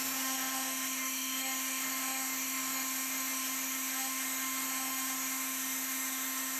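Ryobi cordless oscillating multi-tool running with no load: a loud, steady buzz that rises in pitch for about half a second as it spins up, then holds, and drops away as it is switched off at the end. It vibrates heavily as it stands on a cast iron table saw top.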